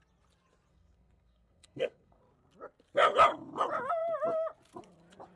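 A dog barking: one bark about one and a half seconds in, then a louder cluster of barks a second later, followed by a drawn-out wavering cry.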